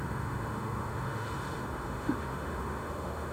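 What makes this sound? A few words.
hum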